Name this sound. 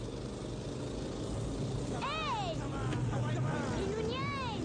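car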